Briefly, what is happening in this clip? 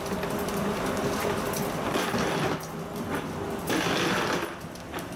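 Steady mechanical hum of jet-bridge machinery.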